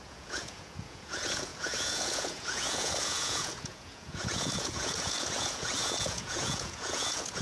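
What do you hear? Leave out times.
An SST SAISU XRD 1:9-scale RC rally car's 3300 kV brushless motor whining in repeated throttle bursts, with its tyres scrabbling on loose dirt.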